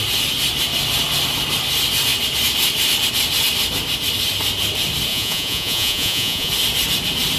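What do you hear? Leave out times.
Nigro external-locking pressure cooker hissing steadily as steam escapes through its valve, a sign that it is up to pressure. The hiss is high and even, with no breaks.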